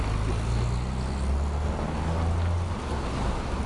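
Street traffic: cars driving past on a slushy winter road, a steady hiss of tyres over a deep engine rumble that eases off about three seconds in.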